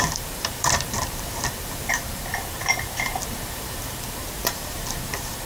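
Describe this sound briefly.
Light clicks and taps of plastic art pens being picked up and set down on a desk, a handful of them.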